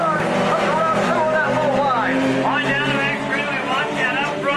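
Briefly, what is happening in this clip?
A pack of sport compact race cars racing on a dirt oval: several four-cylinder engines revving, their pitches rising and falling over one another above a steady low engine drone.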